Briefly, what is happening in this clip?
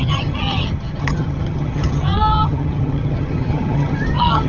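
Girls' and spectators' voices shouting short calls across an outdoor lacrosse field, too distant to make out, over a steady low rumble.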